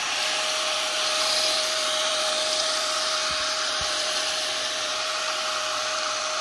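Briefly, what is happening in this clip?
Hitachi G10SH4 angle grinder running with no disc fitted: a steady high whine over rushing motor noise.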